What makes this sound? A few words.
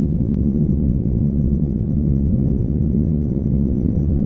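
jet engine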